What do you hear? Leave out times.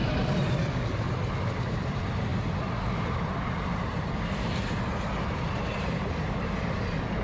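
An express train passing at speed.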